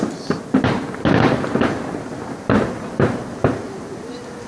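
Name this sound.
fireworks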